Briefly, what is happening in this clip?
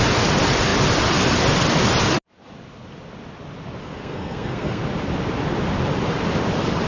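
Mountain stream rushing over rocks in small cascades, a loud, steady rush of water.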